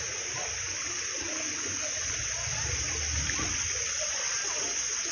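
Steady rushing of a shallow mountain stream: an even hiss that does not let up.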